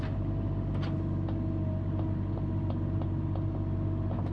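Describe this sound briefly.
Caterpillar mini excavator's diesel engine running steadily under hydraulic load as the arm and log-splitter attachment are moved, with scattered metallic clanks and knocks from the attachment and linkage.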